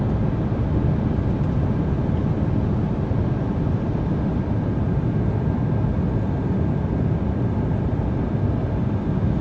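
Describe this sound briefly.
Steady running noise of a moving vehicle.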